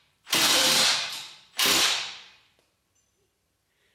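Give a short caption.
Power tool run in three bursts, each dying away.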